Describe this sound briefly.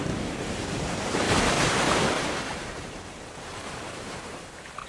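Waves washing: surges of noise.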